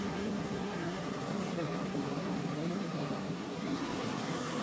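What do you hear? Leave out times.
Superbike engines idling steadily.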